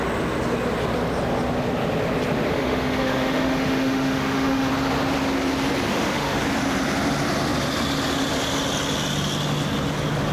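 Motor vehicle engine running steadily amid road traffic noise, a constant low hum that drops in pitch about seven and a half seconds in.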